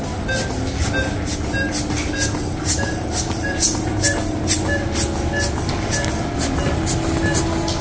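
Atmospheric air being pushed through tubing and a port into the peritoneal cavity in quick, evenly spaced hissing puffs, about two to three a second, to make space inside the abdomen. A short high beep repeats steadily behind it.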